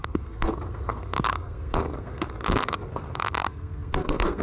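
Pyrotechnic charges and firecracker-style bangs going off in an irregular string, some single and some in quick clusters, over a steady low rumble.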